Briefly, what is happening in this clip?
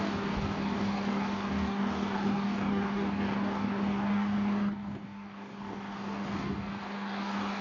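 Heavy diesel dump truck running with a steady, even drone while its tipper body is lowered.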